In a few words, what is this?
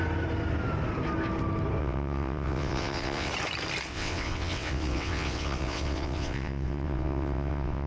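diesel engine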